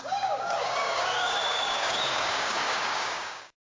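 Large audience applauding and cheering, breaking out a moment in, with a long high whistle partway through; the sound cuts off suddenly near the end.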